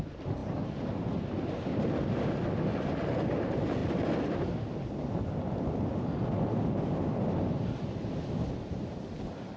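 Wind rushing over a helmet-mounted camera's microphone while snowboarding downhill, a steady rush of noise that eases slightly near the end.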